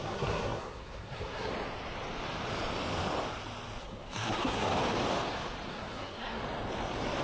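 Small Gulf waves lapping at the shoreline, with wind on the microphone. The noise swells and falls irregularly and is loudest about halfway through.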